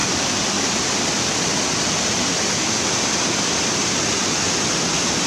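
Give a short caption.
Loud, steady rush of a waterfall cascading down a rocky channel close by, an even hiss with no breaks.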